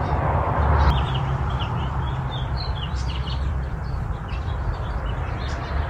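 Small birds chirping repeatedly in short high notes over a steady low outdoor rumble.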